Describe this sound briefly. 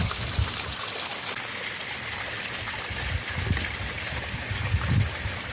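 Shallow mountain stream trickling and running over limestone rock in small cascades, a steady splashing hiss.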